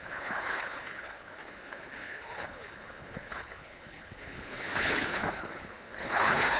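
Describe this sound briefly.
Skis or board edges scraping and hissing over packed snow on a groomed slope, swelling and fading with each turn.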